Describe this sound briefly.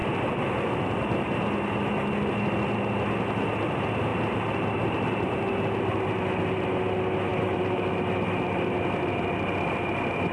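Steady engine and road noise from inside a car cabin while the car drives downhill behind a motorcycle. Faint engine tones drift slowly up and down in pitch.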